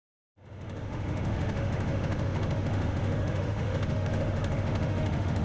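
Datsun L28 inline-six engine idling, fully warmed up, steady and even, holding a healthy 17–18 inches of manifold vacuum. The sound fades in about half a second in and then holds steady.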